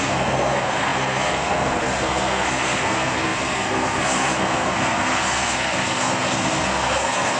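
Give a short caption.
Four Allison T56 turboprop engines and propellers of a USMC C-130 Hercules running steadily as it taxis past, a constant drone with a hum of several steady tones beneath it.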